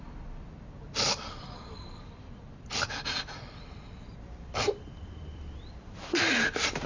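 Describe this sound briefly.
A woman crying: a series of short, sharp gasping sobs and sniffs, irregularly spaced.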